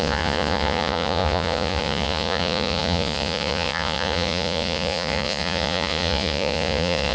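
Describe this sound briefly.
Auto rack freight cars rolling past on steel wheels: a steady rumble with a constant hum and scattered sharp clicks from the wheels on the rails.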